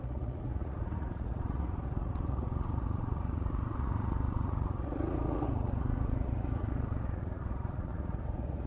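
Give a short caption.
Dual-sport motorcycle engine running steadily as the bike rides a rough dirt trail, heard from the bike itself.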